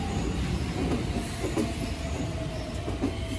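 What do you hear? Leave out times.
Keikyu 1000-series electric train running along the platform: a heavy wheel rumble with clicks over the rail joints, and a whine that falls slowly in pitch as the train slows.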